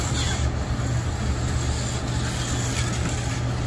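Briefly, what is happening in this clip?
1/24 scale slot car with a Bobcat 36D motor running laps on a plastic slot-car track: motor whine and the rattle of tyres and pickup on the track, rising and falling as the car comes past.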